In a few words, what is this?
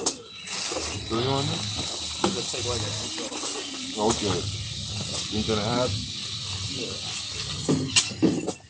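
hiss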